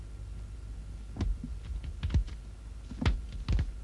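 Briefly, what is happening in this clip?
Scattered light clicks and taps, irregular and a few at a time, over a steady low hum.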